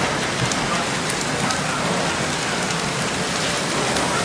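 Pad thai, rice noodles, bean sprouts and egg, sizzling steadily in a steel wok over a gas burner.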